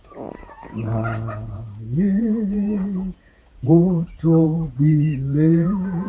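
A man singing a hymn unaccompanied, holding long steady notes and sliding up between them, after a short sharp noise right at the start.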